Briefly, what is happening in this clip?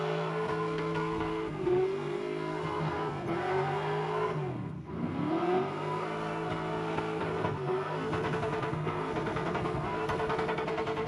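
Car doing a burnout: the engine is revved up and down several times.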